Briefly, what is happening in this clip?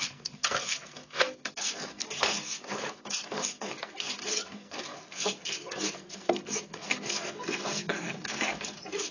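Rapid, irregular scraping and clinking, as of hand tools working through debris, going on almost without pause and broken by a couple of brief lulls early on.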